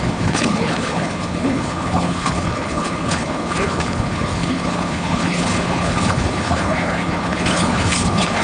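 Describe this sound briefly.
Padded pugil sticks knocking against each other and against the fighters' helmets and vests, a few sharp hits spread through a bout.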